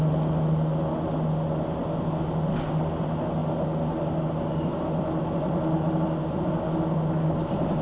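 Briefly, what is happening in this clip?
MAN NG 313 articulated city bus with ZF automatic gearbox driving along: a steady, even drone from the engine and driveline, with light rattles.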